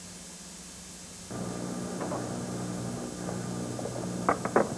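Videotape hiss with a steady hum, joined about a second in by indistinct background sound from the camcorder footage, with a few quick clicks near the end.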